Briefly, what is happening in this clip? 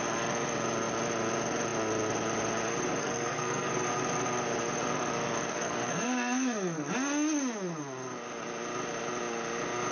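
Zenoah two-stroke gas engine of an RC boat running on the bench with no load while its carburetor is being tuned.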